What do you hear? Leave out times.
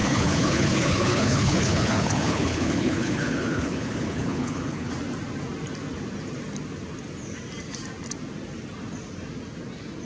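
A motor vehicle passing by.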